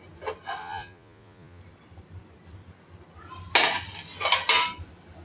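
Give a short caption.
Steel plate lid clanking on an aluminium cooking pot as it is lifted off, with a couple of smaller clinks after.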